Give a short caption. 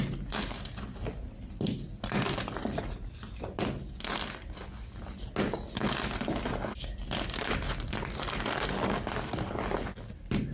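Soft blocks of magnesium carbonate gym chalk being crumbled and crushed by hand.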